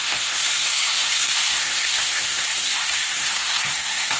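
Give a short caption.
Water spinach (kangkong) stems sizzling in hot oil and garlic in a metal wok, starting suddenly and loudly as they hit the pan and settling a little over time.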